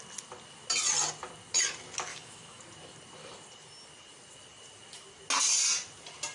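Steel ladle stirring potato curry in a steel kadhai, scraping against the pan a few times. The loudest scrape comes near the end.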